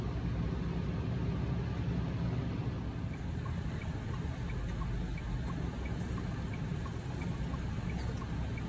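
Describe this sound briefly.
Semi-truck diesel engine and road noise inside the cab while driving: a steady low rumble.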